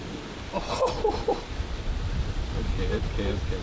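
A short voiced exclamation about a second in and fainter voices near the end, over a steady hiss of outdoor background noise.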